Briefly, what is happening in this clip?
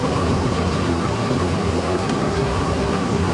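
Sand making plant running.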